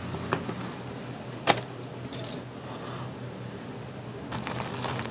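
Small clicks and light metallic clinks of objects being handled, with one sharp click about one and a half seconds in and a few fainter ones near the end, over a steady low hum.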